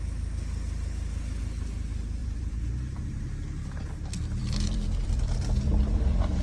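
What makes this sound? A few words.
car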